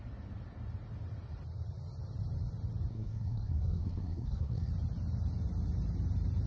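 Low rumble of an approaching Florida East Coast Railway freight train's diesel locomotives, still far off, slowly growing louder.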